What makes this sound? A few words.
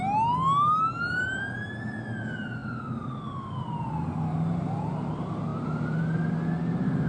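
fire engine siren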